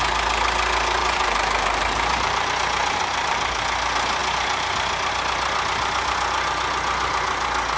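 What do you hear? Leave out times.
Ford farm tractor engine idling steadily, with a low, even running note.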